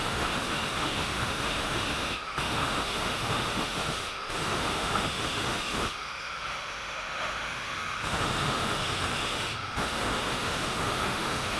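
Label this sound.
angle grinder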